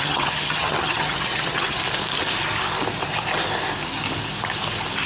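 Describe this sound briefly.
Oil sizzling steadily as a flat maida-dough pastry deep-fries in a kadai. A few faint clicks and scrapes come from a perforated steel skimmer turning the pastry over in the pan.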